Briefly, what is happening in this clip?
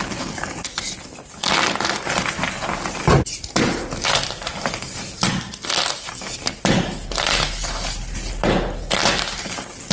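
Blocks of gym chalk (magnesium carbonate) crushed and crumbled between bare hands: a dense run of soft, dry crunches and crackles, unevenly spaced and varying in strength, as the blocks break apart into powder.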